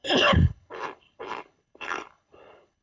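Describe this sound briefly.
A person coughing.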